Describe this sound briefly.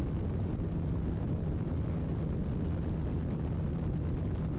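Sport motorcycle running at speed, its engine holding a steady note under heavy wind noise on the microphone.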